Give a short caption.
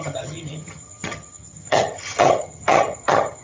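Large knife chopping raw chicken on a wooden cutting board: a few single heavy chops.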